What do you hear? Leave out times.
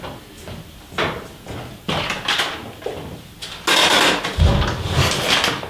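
Kitchen cupboard doors and drawers being opened and shut: a string of separate clicks and knocks.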